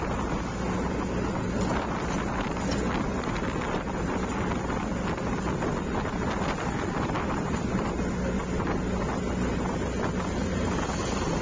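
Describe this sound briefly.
Wind buffeting the microphone with steady road and engine noise from riding in a moving vehicle.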